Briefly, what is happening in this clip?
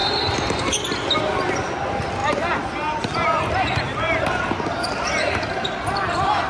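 Live basketball game in a large gym: a basketball bouncing on the hardwood court, with many short thuds, amid the mingled voices of players and spectators echoing in the hall.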